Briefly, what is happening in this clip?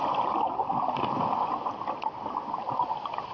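Muffled water noise recorded underwater in shallow sea over a pebble bottom.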